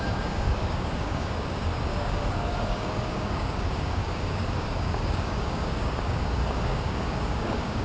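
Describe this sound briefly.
Steady low rumble of urban traffic noise, even throughout, with no distinct events standing out.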